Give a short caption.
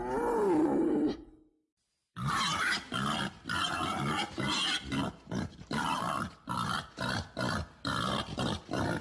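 Wild boar recorded as a hunting lure call.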